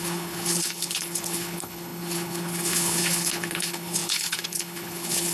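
Small wooden buttons of mountain cherry and walnut clicking against one another as they are handled, with the cloth of a drawstring pouch rustling between the clicks. A faint steady hum sits underneath.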